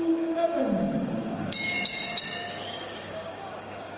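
Boxing ring bell struck about three times in quick succession and ringing on, signalling the start of the 11th round.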